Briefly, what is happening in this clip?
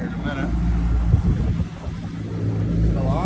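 Boat's outboard motor running steadily at trolling speed, with indistinct voices over it.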